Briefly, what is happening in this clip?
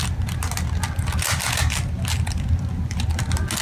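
A plastic 3x3 Rubik's cube being turned quickly by hand while it is solved: sharp, irregular clacks of the layers turning, coming in quick bursts with short pauses between them.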